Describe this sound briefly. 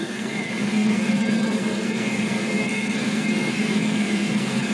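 Electric drill with a step bit boring a 3/4-inch hole through an acrylic sheet. The motor whines steadily.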